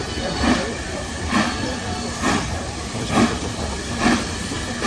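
Steam locomotive working slowly, its exhaust beats coming evenly, a little under one a second, over a steady hiss.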